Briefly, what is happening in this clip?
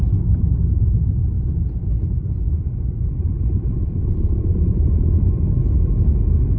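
A car driving, heard from inside the cabin: a steady low rumble of engine and road noise.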